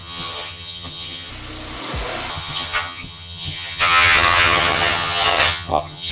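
Metal squeegee dragged across a soaked, soapy rug and wet tiles, squeezing out foamy water with a wet, hissing scrape. The loudest stroke starts about three and a half seconds in and lasts nearly two seconds.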